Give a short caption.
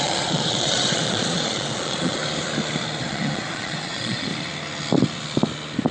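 Engine and propeller of a Carbon Cub SS light aircraft running at full power, the steady drone fading as the plane climbs away.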